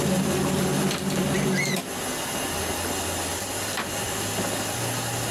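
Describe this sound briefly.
Kuppet twin-tub portable washer's wash tub agitating a full load of bedding in soapy water: a steady motor hum with churning, sloshing water.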